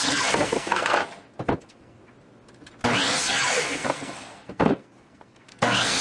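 Ryobi compound miter saw making three short cuts through wooden boards: each time the motor runs up, the blade cuts through, and the motor winds down with a falling whine. A short knock follows each of the first two cuts.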